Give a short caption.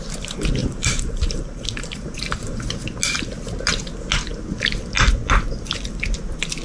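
Raw pork being mixed with its marinade in a small bowl: wet squishing with scattered sharp clicks and taps.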